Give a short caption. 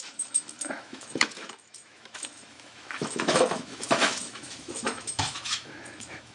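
A dog making short vocal sounds, with irregular scuffles and knocks of movement, while chasing a laser pointer dot across a carpeted floor.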